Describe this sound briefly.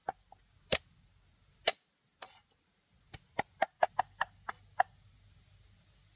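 Sharp chopping strikes of a blade on wood. They come one at a time with short pauses.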